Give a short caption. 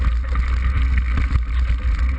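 Mountain bike rolling fast down a rough track, heard through a bike-mounted camera: a steady heavy rumble of wind on the microphone and vibration, with constant small rattles and knocks from the bumpy ground.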